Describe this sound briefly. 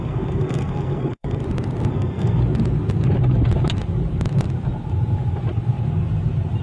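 Car engine and road rumble heard from inside the cabin while driving.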